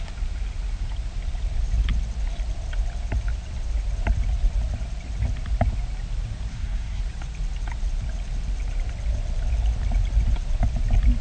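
Steady, muffled low rumble of river current heard underwater through the camera's housing, with scattered faint ticks.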